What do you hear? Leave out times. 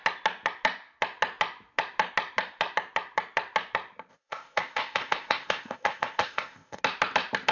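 Pencil point stabbed rapidly onto a tabletop between spread fingers, five-finger-fillet style.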